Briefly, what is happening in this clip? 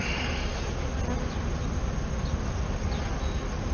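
A colony of Saskatraz honeybees buzzing steadily around an opened hive.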